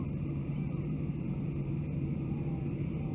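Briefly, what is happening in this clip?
Cabin noise of a Boeing 737-800 on the ground, its CFM56-7B engines at idle: a steady hum.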